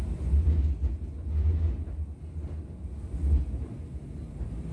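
English Electric Millennium Car tram under way, heard from inside: a low rumble that swells and eases every second or so.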